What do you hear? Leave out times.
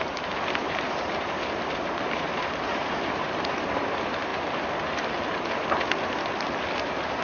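Large wooden structure burning.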